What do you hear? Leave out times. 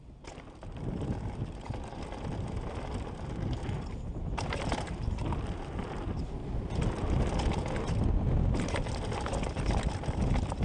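Downhill mountain bike descending a dry dirt trail, heard from a camera on the rider: tyres rolling over dirt with a steady rush of noise, and frequent knocks and rattles from the bike.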